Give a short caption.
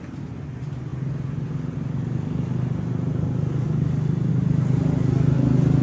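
Road traffic.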